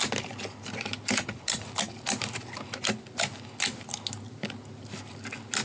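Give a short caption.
Slime being squeezed and kneaded by hand, giving loud, dense crackling and popping.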